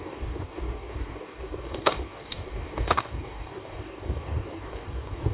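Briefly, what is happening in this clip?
Fingernails picking at clear plastic shrink-wrap on a small cardboard box, working the film loose: faint, scattered clicks and crinkles at irregular intervals.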